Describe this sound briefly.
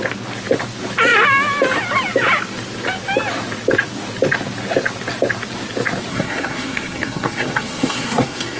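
Newborn Bull Pei puppies nursing.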